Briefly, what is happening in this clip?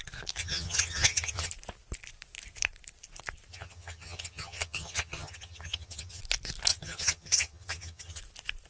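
Kitten eating chopped cooked beef from a plate: a dense, continuous run of short chewing and smacking clicks.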